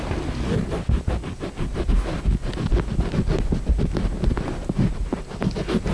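Rustling of a blanket and close handling noise as a cat paws and grabs at a hand on it, with scattered soft knocks and two sharp clicks about two seconds apart.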